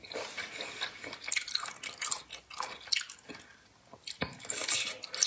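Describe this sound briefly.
Close-miked wet eating sounds: chewing and slurping raw seafood dressed in chilli sauce, with dense, irregular sticky clicks and squelches. Now and then there is the soft scrape of food being dipped and stirred in a small ceramic sauce bowl.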